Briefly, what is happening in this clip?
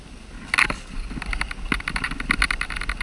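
Mountain bike ridden fast down a rough dirt-and-stone singletrack: constant rattling and clattering of the bike as the tyres run over stones and gravel, with a low wind rumble on the microphone.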